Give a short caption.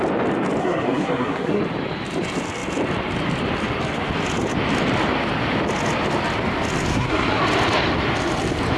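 Boeing 787-9 airliner on final approach with its landing gear down.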